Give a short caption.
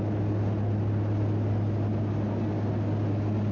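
Propeller aircraft's engines droning steadily, heard from inside the cabin: a loud, even hum with a higher note that fades and returns a few times.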